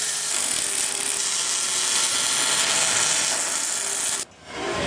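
Wire-feed (MIG) welding gun laying a bead on steel plate: a steady, loud crackling hiss of the arc that cuts off abruptly about four and a half seconds in.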